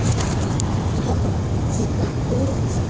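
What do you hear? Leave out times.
Steady low background rumble like distant traffic, with faint light ticks scattered through it.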